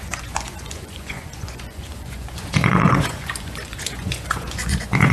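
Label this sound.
sheep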